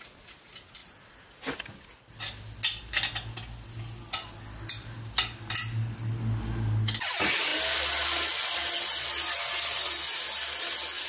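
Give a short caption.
Sliding miter saw running and cutting a block of wood.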